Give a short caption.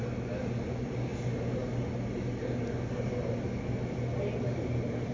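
Light helicopter hovering overhead, its rotor and turbine engine running steadily as it lifts a long cable-slung aerial saw off the ground.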